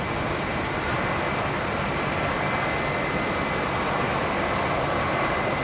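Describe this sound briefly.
Airbus A320-family jet airliner landing and rolling out on the runway.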